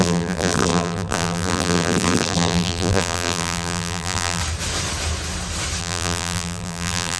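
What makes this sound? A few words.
box cutter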